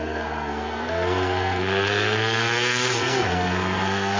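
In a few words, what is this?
rally car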